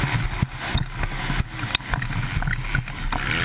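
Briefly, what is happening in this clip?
Motocross bike engine revving hard and easing off again and again as the rider accelerates, shifts and brakes around the track, heard from the rider's helmet camera with wind noise and jolts from the bumps.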